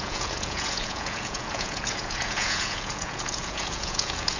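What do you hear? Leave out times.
Thick cornflour-thickened sauce bubbling and popping at a hard boil in a pan.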